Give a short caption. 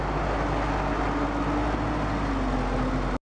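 Heavy diesel machinery running steadily, a dump truck's engine with a mini wheeled excavator at work.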